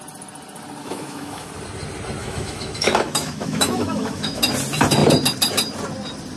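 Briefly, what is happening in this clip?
Metal workshop clatter.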